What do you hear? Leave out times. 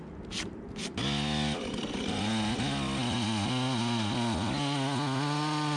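A few short sharp knocks.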